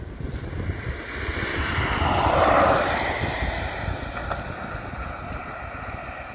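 A car passing by on a road, its tyre and engine noise swelling to a peak about two and a half seconds in and then fading, with wind rumbling on the microphone.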